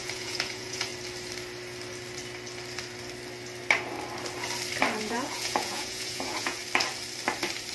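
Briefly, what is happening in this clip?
Green chillies frying in hot oil with mustard and cumin seeds in a kadhai, sizzling steadily while a metal spatula stirs and scrapes the pan with frequent sharp clicks.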